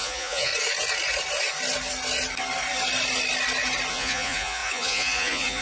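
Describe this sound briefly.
A small motor-driven wood lathe runs with a steady hum while a hand-held turning chisel cuts into the spinning wooden spindle, giving a continuous rough scraping of wood.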